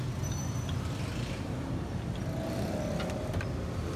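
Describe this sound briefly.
Busy street ambience: a steady low rumble of traffic with background chatter.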